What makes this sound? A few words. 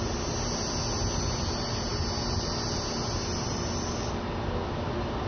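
animal call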